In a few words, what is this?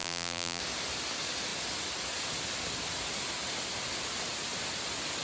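waterfall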